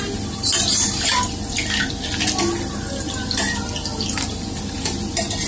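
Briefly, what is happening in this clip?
Hot oil dripping back into the wok from freshly fried peanut crackers (peyek) held in a wire spider strainer to drain.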